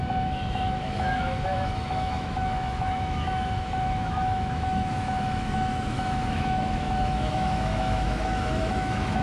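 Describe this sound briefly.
Railway level-crossing warning alarm sounding a steady, unbroken high tone. Beneath it is the low rumble of motorcycles and road traffic idling at the closed crossing.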